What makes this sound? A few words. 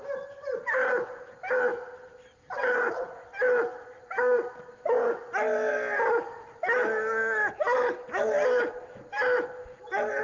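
dog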